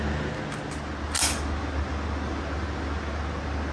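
A single sharp click about one and a half seconds in, over a steady low hum.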